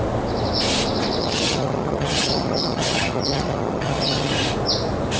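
Paintbrush swishing across wooden slats as it lays on a thick, paint-like redwood deck stain, in short irregular strokes. Short, high, falling chirps sound between the strokes, over a faint steady hum.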